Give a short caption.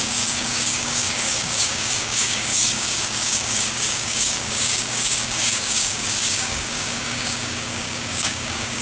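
A floor being scrubbed by hand with a rag on a wet tiled floor.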